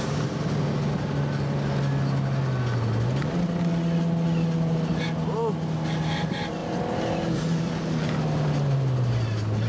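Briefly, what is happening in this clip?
Cosworth car's engine running hard on a track lap.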